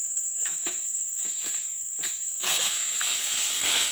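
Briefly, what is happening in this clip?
Oil palm harvesting with a manual egrek, a sickle on a long pole: scattered clicks and scrapes as the blade cuts at the palm crown.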